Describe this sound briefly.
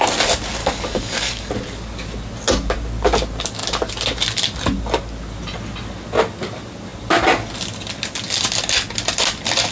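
Foil wrapper of a Panini Elements football card pack crinkling in the hands as it is picked up and opened, with trading cards being handled.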